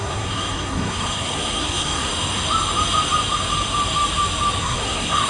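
Puppy whining: a thin, high, wavering whine held for about two seconds, then a shorter one just after, over a steady high hiss.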